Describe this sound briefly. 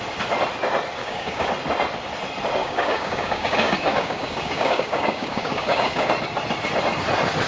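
JR Freight EF210 electric locomotive and its long train of container wagons passing close by at speed, wheels clattering over the rail joints in rapid repeated clicks. The level-crossing alarm bell is ringing.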